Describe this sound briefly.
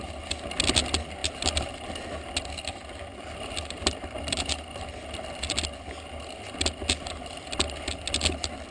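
Mountain bike climbing a loose gravel dirt track: knobby tyres crunching over stones, with frequent rattling and clicking from the bike over a steady low rumble.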